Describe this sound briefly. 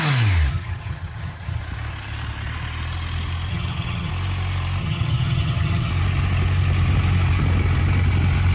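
2013 Kawasaki Ninja 1000's inline-four engine idling steadily through an aftermarket Trickstar slip-on muffler.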